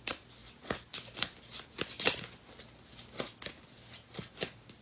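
A tarot deck being shuffled by hand: an irregular run of soft card snaps and flicks, two or three a second.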